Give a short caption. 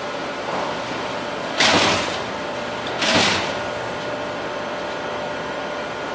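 Nisshinbo HIQ-1250 22-ton CNC turret punch running a job: a steady machine hum with a few steady tones, broken by sharp metal strikes as the ram punches the steel sheet.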